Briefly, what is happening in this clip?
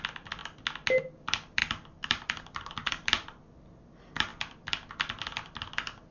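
Fast touch-typing on a Keychron K2 V2 mechanical keyboard with its switches lubed, a rapid stream of key clacks.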